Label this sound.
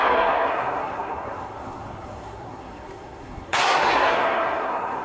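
gunshot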